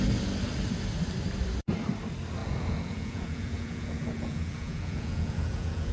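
A motor running steadily with a low hum, like an idling engine. The sound cuts out for an instant about one and a half seconds in.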